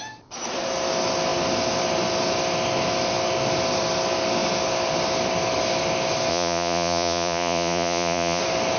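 Greenworks GPW2000-1 electric pressure washer spraying: a steady motor-pump whine over the hiss of the water jet. It cuts out briefly near the start with its whine dropping in pitch, starts again about half a second in, and runs steadily until it stops just before the end.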